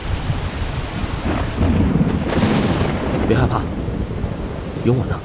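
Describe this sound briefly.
Thunderstorm: steady rain with low rolling thunder.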